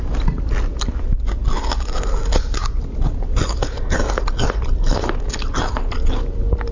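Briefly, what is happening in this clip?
Close-miked crunching and chewing of peeled sugarcane: repeated sharp bites and the fibrous cane being chewed.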